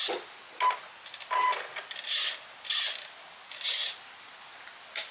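Tamiya M-06 radio-controlled car's electric drivetrain whirring in short bursts, about eight in a row, a couple with a brief beep-like tone, then two quick clicks near the end.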